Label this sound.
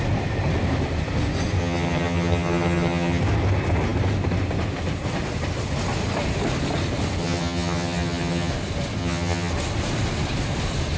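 freight train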